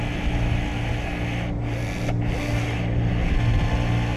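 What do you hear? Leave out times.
Powered caulking gun running steadily as it lays a urethane bead for a windshield, stopping briefly a few times.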